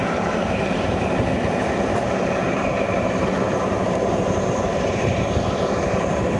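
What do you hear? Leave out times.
A passenger train rolling out of a station and running over the track and points, a steady rumble of wheels on rails heard from an open carriage window, with a few faint clicks.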